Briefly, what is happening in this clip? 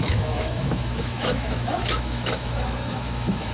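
Fish knife scraping along a wooden cutting board as it separates the skin from a mullet fillet, with several sharp knocks of the blade on the board among the scraping.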